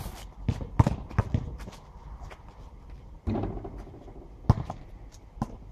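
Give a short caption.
Basketball bouncing on an asphalt court: separate sharp bounces and short dribbles.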